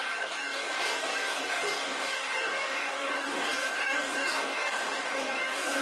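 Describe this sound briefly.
Long, slow freight train of empty-sided autorack cars rolling past close by: steel wheels clicking over the rail joints in a steady clatter, with a steady high-pitched whine over the rumble.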